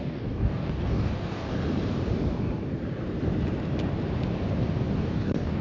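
Steady wind buffeting the microphone over the rush of ocean surf, with a couple of faint clicks about two-thirds of the way through.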